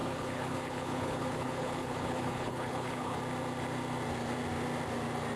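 Honda VFR800 Interceptor's V4 engine running at a steady, even speed while the bike is ridden, heard from on the motorcycle, with a steady rush of wind and road noise.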